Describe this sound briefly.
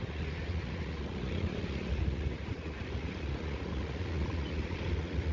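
Twin-engine wide-body jet airliner on approach, its engines a low, steady rumble mixed with wind noise on the microphone.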